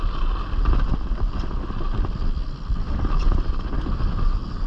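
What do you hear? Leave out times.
Wind buffeting a chest-mounted action camera as a Canyon Strive mountain bike runs fast down a trail. Steady tyre noise runs under frequent rattles and knocks from the bike over bumps.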